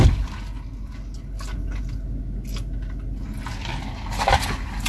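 Car door slammed shut: one heavy thud heard from inside the cabin, after which the outside noise drops away to a low steady hum. A smaller knock follows near the end.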